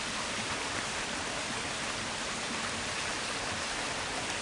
Rotterdam, Beursplein, WTC - a walk through world trade center
A short walk through the Rotterdam World Trade Center.
Starting at the outside elevator stairs, then passing through the main hall with an indoor fountain, passed the elevator room back to the exit. WLD